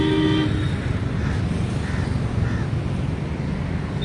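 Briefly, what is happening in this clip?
Steady road-traffic rumble with vehicle horns honking.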